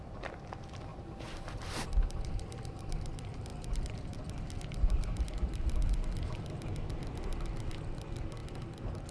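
Bicycle freewheel ticking rapidly and evenly as the wheel coasts, over a low rolling rumble. It starts about two seconds in, after a short rushing noise.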